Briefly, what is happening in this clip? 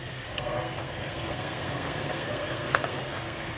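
Lifted Chevrolet Suburban's engine running low and steady as it crawls over a rocky trail, with a few small sharp clicks now and then.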